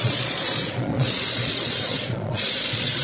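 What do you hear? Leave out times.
Automatic UV screen printer for glass jars running.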